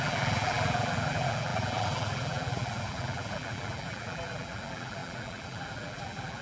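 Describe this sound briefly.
Outdoor background of a low engine-like rumble that swells and fades, with faint voices.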